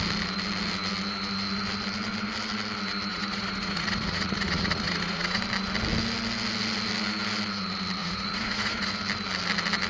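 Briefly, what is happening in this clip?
Quadcopter's motors and propellers buzzing steadily at close range, heard from a keychain camera stuck to its underside; the pitch rises and falls a little as it flies.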